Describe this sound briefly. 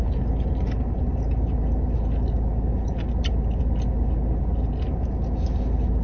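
A person chewing a mouthful of burger and licking a finger: faint, scattered wet mouth clicks over a steady low hum.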